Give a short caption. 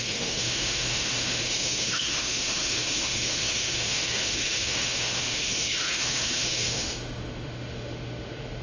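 Kitchen sink faucet running, water spraying steadily into the sink.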